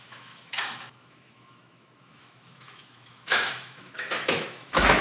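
A front door's lock and handle being worked as the door is opened: a soft rustle, then several sudden clunks and a rattle, the loudest about three and a half seconds in and just before the end.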